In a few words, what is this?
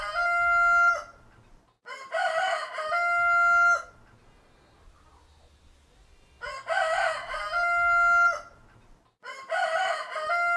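rooster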